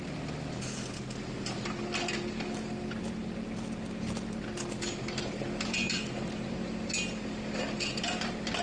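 Kubota mini excavator's diesel engine running steadily while it digs, with scattered clinks and knocks from the bucket working in rocky dirt; the loudest knock comes near the end.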